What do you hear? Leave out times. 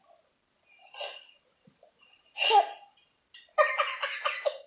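High-pitched laughter.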